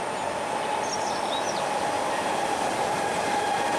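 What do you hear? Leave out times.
Electric metro train running along an elevated track, growing steadily louder as it approaches and passes, with a steady whine of several tones over the running noise.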